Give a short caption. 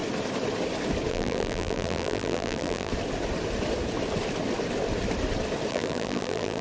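Shallow stream rushing and splashing over boulders in a small cascade, a steady noise of running water.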